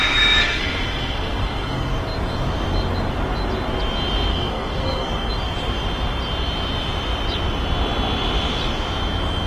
Poznan, balcony - grinder
moan of a grinder operating on a deck of a semi-detached house. plane flies over the building. (sony d50)
Poznan, Poland, April 2016